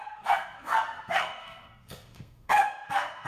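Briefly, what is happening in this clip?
Small white fluffy dog barking repeatedly.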